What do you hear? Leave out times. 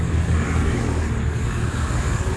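Indistinct voices over a steady low rumble of outdoor background noise, with a few faint clicks.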